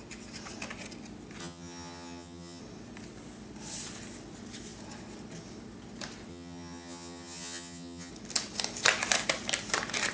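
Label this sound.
card pack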